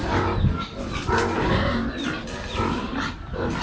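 Pigs squealing and grunting, several calls overlapping without a break.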